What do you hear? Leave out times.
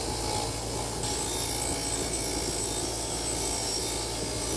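Bench grinder's spinning wire wheel scraping against a rusty steel wrench, a steady rough rasping over the motor's hum as the rust is brushed off.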